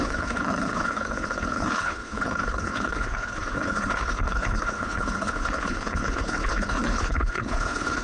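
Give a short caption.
Kawasaki KDX220's two-stroke single-cylinder engine revving up and down in rising and falling pitch as the throttle is worked on trail.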